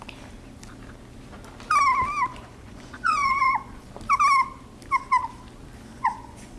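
Young doodle puppy, about four weeks old, whining in a string of high squeaky cries that begins about two seconds in: two longer wavering whines, then shorter ones in quick pairs and a last single squeak.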